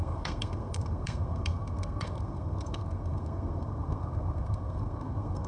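Wood fire burning in a clay chimenea, giving off scattered sharp pops and crackles over a steady low hum.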